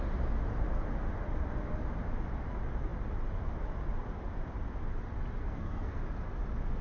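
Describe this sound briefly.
Steady city road traffic.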